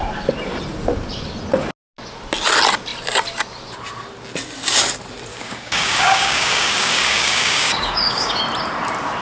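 Garden sounds from short cut-together clips: scattered knocks and rustling, then a steady hiss-like scraping for about two seconds, then quieter outdoor ambience with faint chirps that fades out near the end.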